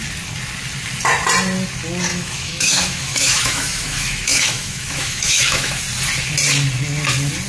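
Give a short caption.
Prawn and potato curry frying in thick masala in a metal kadai, with a steady sizzle.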